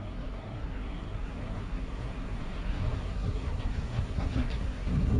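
Heavy diesel machinery running with a low steady rumble and rattle, growing louder about five seconds in.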